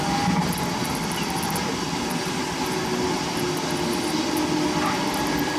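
A steady mechanical background hum, like distant engine noise, with a faint held tone and a few light ticks.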